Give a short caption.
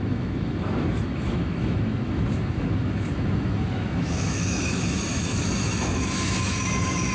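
EF65 electric locomotive hauling a freight train slowly into the platform.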